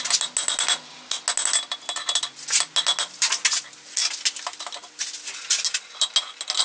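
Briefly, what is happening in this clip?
Blacksmith's hammer striking a hot iron bar on an anvil: a long irregular run of ringing metal blows, some hard, some light.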